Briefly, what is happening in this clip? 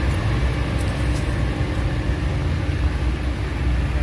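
Steady street traffic: the continuous low rumble of cars driving by.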